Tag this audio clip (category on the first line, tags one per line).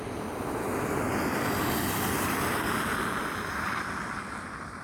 Sound effects > Vehicles
engine
vehicle